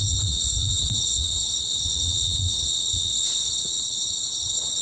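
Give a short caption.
Night insects, crickets among them, chirring steadily in several high pitches at once.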